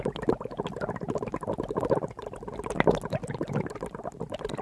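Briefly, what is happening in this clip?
Water boiling.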